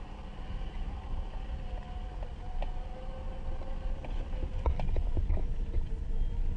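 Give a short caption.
2009 Hummer H3T Alpha's V8 running with a steady low rumble as the truck crawls over a rough dirt trail. Sharp knocks and clunks come several times.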